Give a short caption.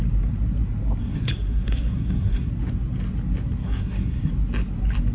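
A man chewing food with his mouth closed: soft wet chewing with many scattered small clicks, over a low steady hum.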